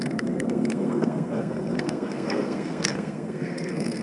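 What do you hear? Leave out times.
Steady rush of river water, with scattered small clicks and rattles on top.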